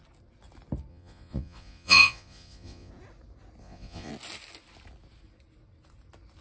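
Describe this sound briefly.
Metal spoon clinking and tapping against a glass bowl as egg salad is scooped out and spread on bread: scattered light clinks.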